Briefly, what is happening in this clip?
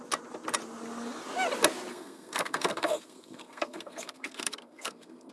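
Irregular metallic clicks and clinks of tools and bolts being worked by hand on an engine while an AC compressor is unbolted.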